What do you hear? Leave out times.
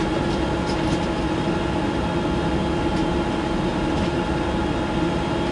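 Steady hum of the space station's cabin ventilation and equipment, holding several fixed tones.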